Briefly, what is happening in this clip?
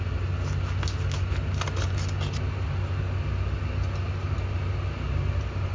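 Scissors snipping open a plastic vacuum pack, a few sharp clicks and crinkles over a steady low hum.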